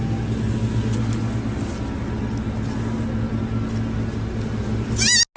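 A baby goat bleats once, briefly, high-pitched and wavering, near the end. A steady low hum runs underneath.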